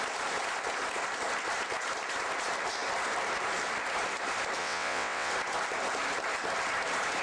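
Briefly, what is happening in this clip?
A large audience applauding, a dense, steady clapping that holds at one level throughout.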